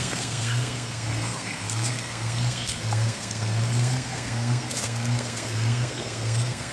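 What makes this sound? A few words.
footsteps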